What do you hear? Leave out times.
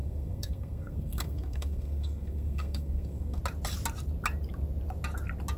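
Spoon stirring coffee in a stainless steel camp cup.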